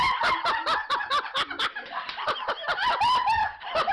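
A woman shrieking and squealing in fright, a rapid run of short high-pitched cries several per second.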